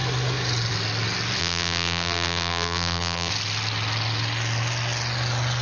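Tractor engine running steadily at a constant low hum, the pitch shifting slightly about three seconds in.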